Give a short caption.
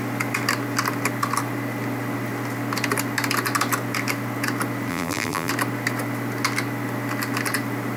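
Typing on a computer keyboard: irregular key clicks in short bursts with pauses, over a steady low hum.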